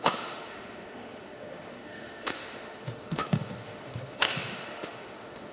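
Badminton rally: sharp cracks of rackets striking a shuttlecock, three clear hits about two seconds apart with the first, the serve, the loudest. Between the hits come low thuds of players' footsteps and lunges on the court.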